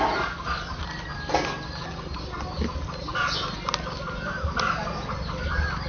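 Birds calling around the house: many short, high calls that rise and fall and repeat throughout, with a few sharp clicks and knocks.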